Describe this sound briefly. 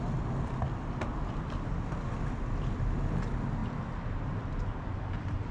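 Street noise with scattered clicks and rattles.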